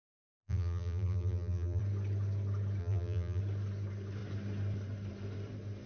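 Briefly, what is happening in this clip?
Whirlpool washing machine running in its last rinse, heard from inside the drum: a steady low motor hum over a wash of churning noise.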